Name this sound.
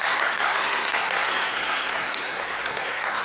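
applause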